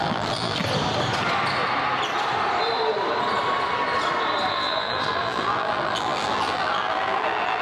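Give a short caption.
Basketball game sounds in a large, echoing gym: a ball dribbling on the hardwood court amid a steady background of players' and spectators' voices.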